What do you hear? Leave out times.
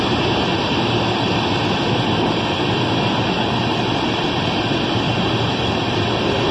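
CSX freight train of tank cars rolling past in heavy rain: a steady, even rush of wheels on rail mixed with rain.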